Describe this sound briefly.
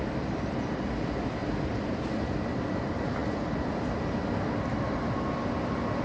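Arjes Titan 900 diesel-hydraulic twin-shaft shredder running steadily under load, grinding through waste wood, with a few sharp cracks of wood breaking in the shafts. A wheel loader's engine runs alongside as it tips wood into the hopper.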